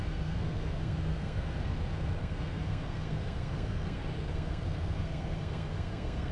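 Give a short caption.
Steady cabin noise inside an Airbus A320 cockpit waiting on the ground, with its engines idling and heavy rain on the windscreen. A constant low hum that does not change.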